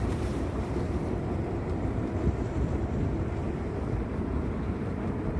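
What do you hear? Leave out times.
A boat under way on open sea: wind buffeting the microphone and water rushing past the hull, over the steady low drone of the boat's motor. A few brief higher hisses stand out.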